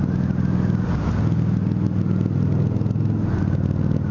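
Harley-Davidson V-Rod Muscle's liquid-cooled V-twin running steadily through Vance & Hines Competition Series slip-on exhausts, picked up by a microphone inside the rider's helmet.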